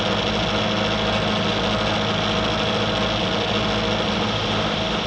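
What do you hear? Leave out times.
Drill press motor running a polishing cone while a steel cleaver blade is pressed against it for buffing.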